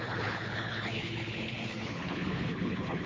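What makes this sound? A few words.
thresher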